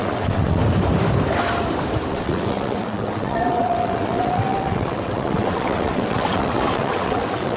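Sea water washing against a rocky shore, a steady wash of noise with some wind rumble. About halfway through a faint, thin, drawn-out call rises above it for about a second.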